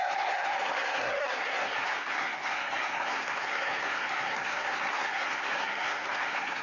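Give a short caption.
Audience applauding.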